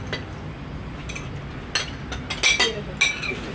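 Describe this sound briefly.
Metal spoons and forks clinking and scraping against porcelain plates as people eat, in scattered irregular clinks over a low steady hum.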